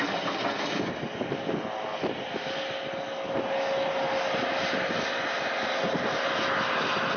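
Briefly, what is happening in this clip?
2005 Bobcat S300 skid steer's diesel engine running hard as the machine drives and turns on gravel, with a steady whine over the engine noise.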